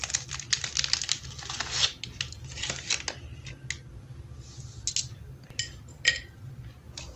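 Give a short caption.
Plastic biscuit wrapper being torn open and crinkled by hand.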